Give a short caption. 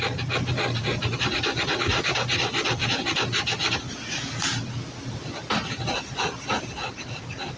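Sharpie permanent marker tip rubbing and scratching on paper in quick short strokes as a pattern is inked in, with brief pauses between bursts of strokes.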